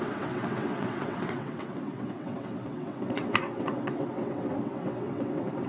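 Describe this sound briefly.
Steady low background hum with occasional sharp clinks of a metal spoon and knife against a stainless steel mixing bowl and cutting board while a crab-meat filling is stirred.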